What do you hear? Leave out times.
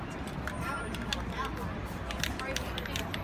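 Busy city street noise with traffic and background voices, and scattered sharp clicks and knocks.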